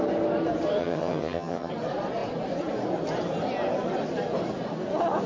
Museum Ludwig, Cologne, Opening Exhibition Gerhard Richter Abstract Paintings
Atmo at the opening of the exhibition "Abstract paintings" of the German painter Gerhard Richter at the Museum Ludwig, Colgone.